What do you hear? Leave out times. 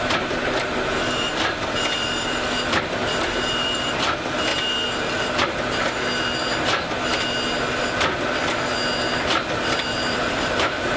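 Steel knife blank clinking as it is handled and set on a surface grinder's chuck, over a steady hum.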